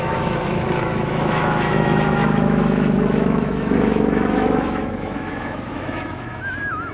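A loud engine drone passing by, swelling to its peak about two and a half to three and a half seconds in and easing off afterwards. Near the end a barnacle goose gosling gives one short wavering peep.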